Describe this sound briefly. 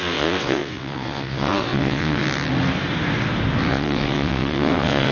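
Several supercross dirt bike engines revving hard and dropping back over and over, their pitch rising and falling as the riders work the throttle around the track, with more than one bike heard at once.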